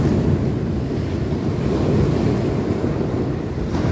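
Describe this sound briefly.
Sea surf washing along the shore, swelling and ebbing, with wind buffeting the microphone.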